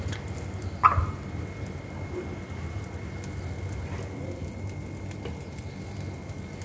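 Bread and egg frying in a nonstick pan on a gas burner: a steady low burner rush with light sizzling. One sharp clink of a utensil against the pan about half a second in.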